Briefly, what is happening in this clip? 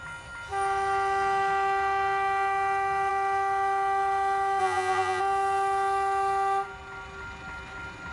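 Tasrail diesel locomotive 2145 approaching with its engine running, sounding its horn.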